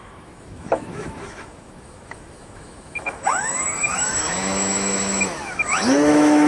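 Turnigy D3530 1100KV brushless outrunner motor spinning a 10x6 propeller on an electric RC plane: a knock about half a second in, then about halfway through the motor spins up with a rising whine and holds. It drops back briefly just before the end and spins up again to a louder steady throttle, as for a hand launch.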